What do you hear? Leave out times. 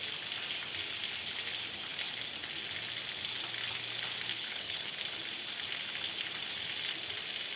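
Steady rain falling on a wet cobblestone street: a continuous dense hiss with fine pattering.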